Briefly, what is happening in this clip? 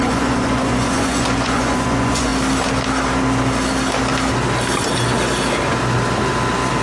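Electric meat slicer slicing braised chashu pork.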